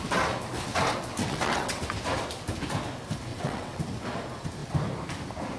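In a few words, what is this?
horse hooves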